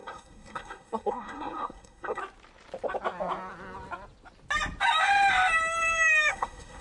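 Chickens eating: a run of quick pecking clicks with soft clucking. About four and a half seconds in, a rooster crows loudly for roughly two seconds, the call dropping in pitch at its end.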